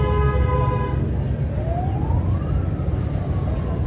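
Street traffic rumbling steadily. A vehicle horn sounds for about a second at the start, then a siren tone rises and slowly falls away.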